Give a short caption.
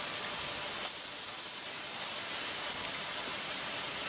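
Circular sock-knitting machine running: a steady high hiss with faint steady tones.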